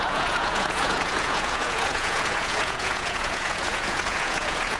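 Studio audience applauding, a steady dense clapping of many hands.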